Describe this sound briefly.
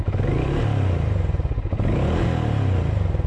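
Harley-Davidson X440's 440 cc single-cylinder engine idling.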